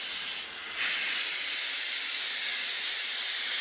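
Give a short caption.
Rio Grande Southern No. 20, a steam locomotive, hissing steadily as it vents steam.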